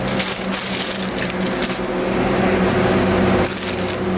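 Crackling, rustling plastic wrapping as the light stand's clear sleeve is pulled off and handled, with a few sharper crinkles. A steady low hum runs underneath.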